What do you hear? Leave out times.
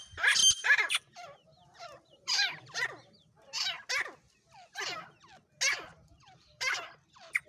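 Caged grey francolins calling.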